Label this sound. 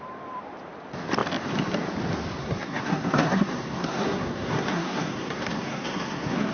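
dog sled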